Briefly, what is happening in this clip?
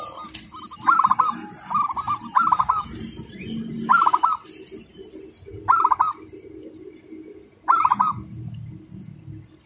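Zebra dove (perkutut) cooing.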